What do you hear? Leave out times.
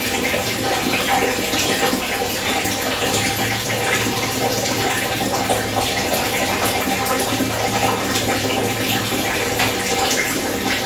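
A steady rushing noise with a low steady hum underneath.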